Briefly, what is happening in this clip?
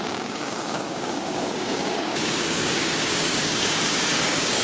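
AV-8B Harrier II jet's Pegasus turbofan engine running at high power: a loud, steady rushing roar.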